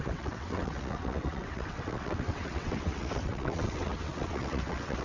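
Wind rushing over the microphone at the open side of a moving Tata Magic passenger van, with the van's engine and road noise beneath, steady throughout.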